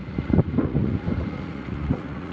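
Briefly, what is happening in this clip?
Quarry machinery running: a diesel engine note that steps up and down in pitch over the steady din of a stone crushing and screening plant.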